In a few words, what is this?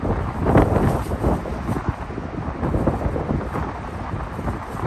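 wind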